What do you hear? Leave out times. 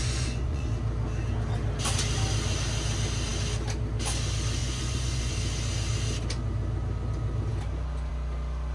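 Pneumatic tire changer at work while mounting a tire on an alloy rim.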